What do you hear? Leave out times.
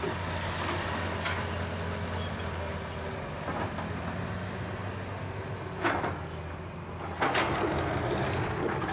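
Tata Hitachi 200 excavator's diesel engine running steadily while its bucket digs into a mound of rubble and debris.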